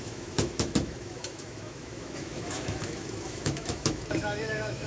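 Busy street ambience: a steady low traffic rumble with scattered sharp knocks and clicks, and people talking in the background from about the middle on.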